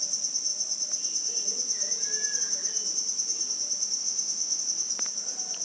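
Crickets chirring steadily: a faint, high-pitched, rapidly pulsing trill.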